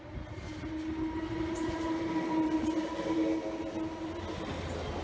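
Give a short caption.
SNCF Z6400 suburban electric multiple unit passing close by.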